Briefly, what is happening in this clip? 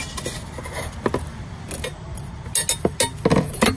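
Sharp clicks and clinks of hard plastic and metal parts being handled around a car battery.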